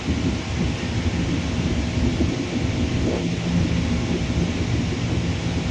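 Jet airliner engines heard across the airfield: a steady low rumble with a hissing roar above it.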